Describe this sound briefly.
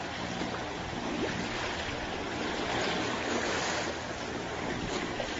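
Small waves of a calm sea lapping against shoreline rocks, with a faint steady low hum underneath.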